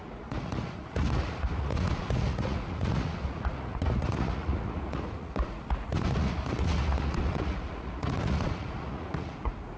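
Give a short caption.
Aerial firework shells bursting overhead in rapid succession, many sharp bangs with echoing rumble between them.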